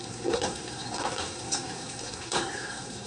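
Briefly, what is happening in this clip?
Close-miked chewing of pieces of broken baked-clay pot: irregular sharp crunches and crackles, a few of them loud.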